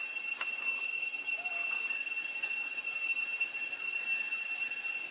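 Cicadas droning in one steady, high-pitched whine, with a couple of faint clicks.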